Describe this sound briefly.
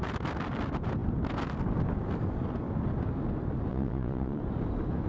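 Wind buffeting the microphone: a loud, steady rumbling rush with brief gusty crackles.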